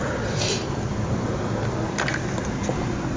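A few faint, scattered clicks and taps over a low steady background; the sharpest comes about two seconds in.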